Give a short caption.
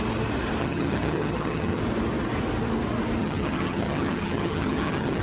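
New York City Subway train running past close by along the platform: a steady loud rumble of steel wheels on rail, with a steady motor hum running through it.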